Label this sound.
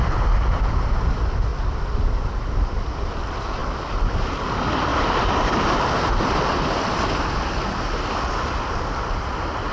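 ocean waves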